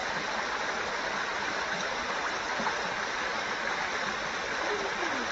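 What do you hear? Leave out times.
Small rocky creek trickling over stones, a steady water hiss.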